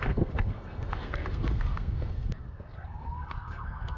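Low rumbling noise on a helmet-mounted action camera's microphone, with scattered sharp knocks, easing off about two and a half seconds in. A faint, quickly repeating rising-and-falling tone then begins.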